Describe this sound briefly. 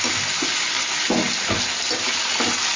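Chopped onion, tomato and curry leaves sizzling steadily in hot oil in a nonstick kadai.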